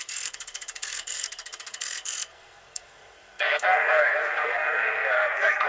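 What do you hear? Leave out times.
Single-sideband voices on the 20-metre band at 14.313 MHz, heard through a Yaesu FT-857 transceiver's speaker as thin, narrow-band radio speech.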